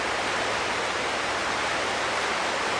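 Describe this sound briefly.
Steady rushing of a fast-flowing river close by.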